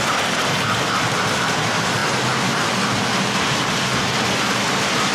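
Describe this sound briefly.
Model trains running on a layout's track: a steady rushing hiss of wheels and motors, with a fast, light clicking of wheels over the rails that comes and goes.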